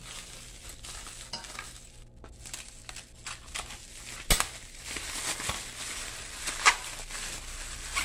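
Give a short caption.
Clear plastic packaging crinkling and rustling as it is handled and pulled off a boxed disc brake rotor, with a few sharp clicks.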